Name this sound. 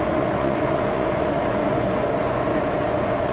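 lathe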